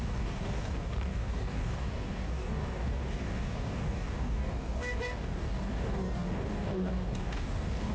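Steady rumble of a vehicle's engine and tyres heard from inside the cab while driving on snow-covered roads. About five seconds in comes a short, high toot, like a horn.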